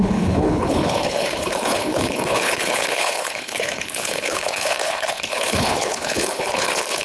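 Chewing a crunchy chocolate-coated snack bar up close to the microphone, a crisp crackling broken by many small clicks.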